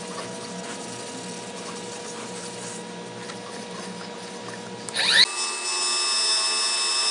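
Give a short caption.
Workshop power tool running with a steady hum.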